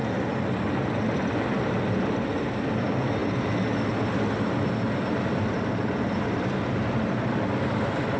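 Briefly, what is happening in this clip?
Heavy-lift crane helicopter hovering overhead during a lift: loud, steady rotor and turbine noise with a thin, high steady whine above it.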